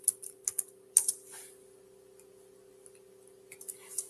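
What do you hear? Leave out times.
Typing on a computer keyboard in two bursts of quick key clicks.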